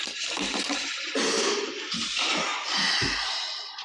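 Thin Bible pages rustling as they are leafed through, with a few light clicks and a dull knock on a wooden lectern.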